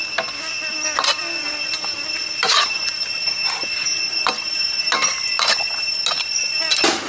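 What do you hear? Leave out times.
Metal ladle clinking and scraping against a wok while stir-frying vegetables, in irregular knocks.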